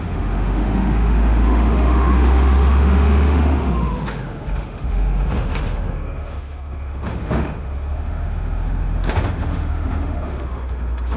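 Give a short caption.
Natural-gas-powered automated side-loader garbage truck working its lifting arm.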